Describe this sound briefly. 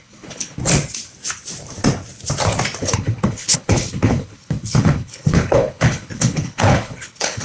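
Hands refitting parts in a car engine bay: irregular knocks, clicks and rustling as plastic and rubber parts are handled, with the engine off.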